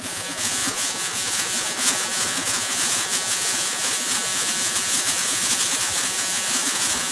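Hand sanding with 150-grit sandpaper on a sanding block, rubbed back and forth over dried joint compound on hardboard: a steady, loud scraping rub.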